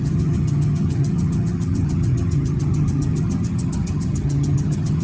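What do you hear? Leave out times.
A lawn mower engine running steadily, a low even hum.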